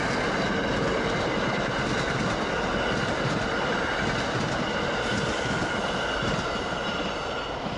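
NJ Transit commuter train's passenger coaches rolling past close by, a loud, continuous rush of wheels on rail that eases off near the end as the last car goes by.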